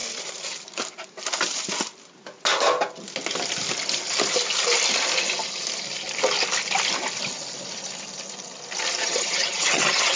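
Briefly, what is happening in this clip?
Plastic film on a packaged chicken tray crinkling and tearing, with gloved hands rustling as the pack is cut open and the chicken lifted out.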